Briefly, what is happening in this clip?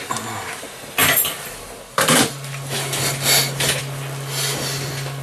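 Steady whir of a fan with a low hum on the repair bench.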